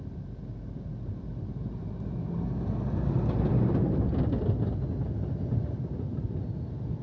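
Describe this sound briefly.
Heavy tipper trucks driving past close by.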